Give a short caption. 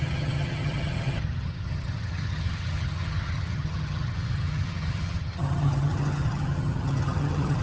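Tank engine running heavily, heard in several spliced clips that cut in and out.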